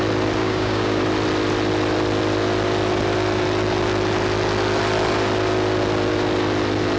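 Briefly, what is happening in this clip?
Sport motorcycle engine running at steady cruising revs.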